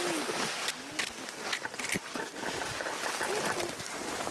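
Brushing through spruce branches while climbing on foot: a steady rustle of needles and clothing with footsteps and several sharp snaps, the loudest about one and two seconds in.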